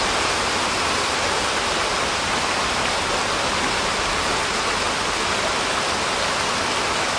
Sound effects > Natural elements and explosions
Rain in the VietNam
raindrops, weather